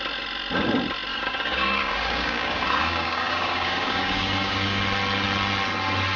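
Paramotor engine running behind the pilot. Its pitch rises about one and a half seconds in as the throttle opens, then holds steady at high power during the takeoff run.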